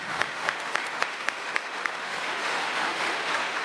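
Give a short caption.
A church congregation applauding.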